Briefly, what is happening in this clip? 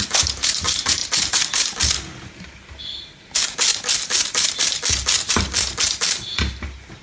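Young great grey owl beating its wings against a hard lacquered tabletop in bathing motions, treating the glossy surface as water.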